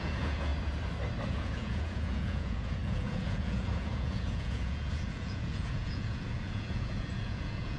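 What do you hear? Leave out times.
CSX double-stack intermodal train's container well cars rolling past: a steady, unbroken rumble of steel wheels on the rails.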